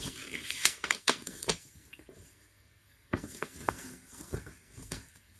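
Paper rustling and crackling as a printed owner's manual is handled and opened, its pages turning: irregular short crackles in two spells, with a brief swish near the end.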